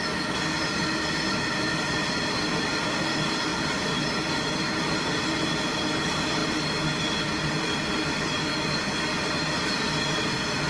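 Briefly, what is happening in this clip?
Heavy vehicle running steadily at speed: a constant drone with a high-pitched whine.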